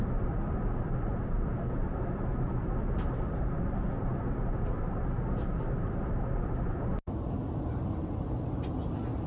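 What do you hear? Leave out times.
Steady cabin noise inside an Airbus A380 in flight: a low, even rush of airflow and engine noise.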